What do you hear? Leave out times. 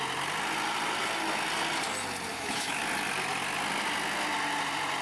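Kubota L4708 tractor's four-cylinder diesel engine working under load while its front blade dozes soil, the engine note rising and falling again and again.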